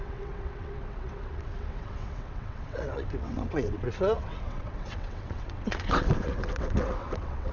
Pont Schuman, Lyon, France - Échos du pont Schuman
Des échos enregistrés sous le pont Schuman, quai de Saône, Lyon 4e